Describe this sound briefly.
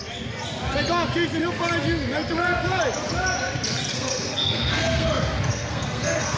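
Basketball game in a large gym: a ball dribbling on the hardwood court over the steady chatter of players and spectators.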